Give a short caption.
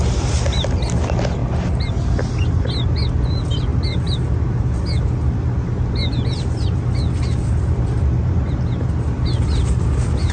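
Chickens clucking while they forage.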